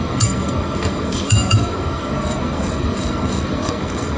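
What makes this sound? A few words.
toothbrush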